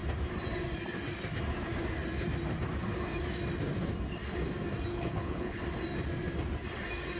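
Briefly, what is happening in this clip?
Tank cars of an oil train rolling past close by: the steel wheels and trucks make a steady, loud rumble on the rails, with a steady tone running through it.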